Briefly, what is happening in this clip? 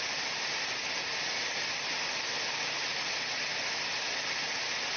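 Steady rushing hiss of an air jet, the blown air that keeps a marble floating in a marble machine.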